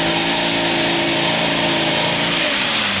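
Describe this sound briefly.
Land Rover Defender driving through a muddy water hole, with water and mud splashing.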